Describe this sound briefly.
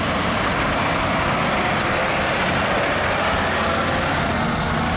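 A John Deere combine harvester and a John Deere 8RX tracked tractor running close by in a steady, loud machinery drone of engines and threshing gear.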